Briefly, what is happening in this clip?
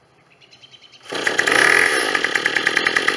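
Two-stroke grass trimmer engine being cold-started by pull cord: one short pull that does not catch.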